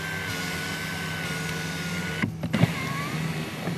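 Electric motor of a Citroën DS3 cabriolet's folding fabric roof whining steadily as the roof retracts. About two and a half seconds in there is a clunk, and the whine then resumes at a lower pitch.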